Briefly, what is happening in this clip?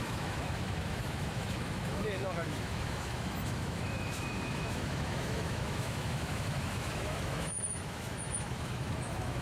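Motorcycle and traffic engines running alongside the voices of a large crowd on foot, together making a loud, steady din.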